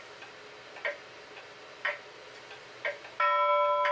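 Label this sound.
clock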